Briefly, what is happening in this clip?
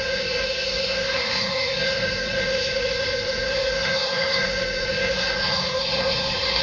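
Manpatools multi cutter with a small belt cutter attachment running with a steady whine while its cutter carves texture into a wooden block.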